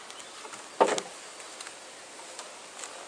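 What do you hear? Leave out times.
Feet knocking on the wooden boards and ladder of a treehouse as a child climbs down.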